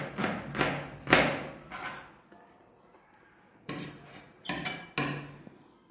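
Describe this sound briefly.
Kitchen knife chopping vegetables on a plastic cutting board.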